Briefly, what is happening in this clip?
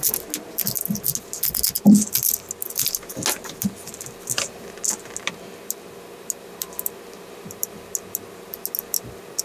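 Small magnetic balls clicking as they snap onto one another, in irregular sharp clicks.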